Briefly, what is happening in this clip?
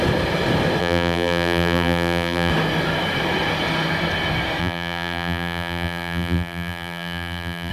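Freight train rolling past.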